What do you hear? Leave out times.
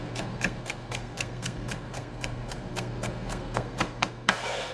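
Chef's knife dicing celery on a plastic cutting board.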